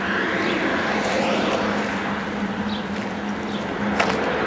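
A motor vehicle's engine running steadily with a low even hum under a broad rushing noise, with a sharp click about four seconds in.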